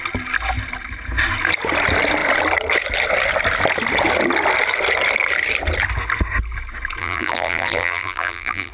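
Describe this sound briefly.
Seawater rushing, gurgling and splashing against a camera's waterproof housing as it goes under and breaks the surface in choppy water beside a boat's hull, with a low rumble that comes and goes.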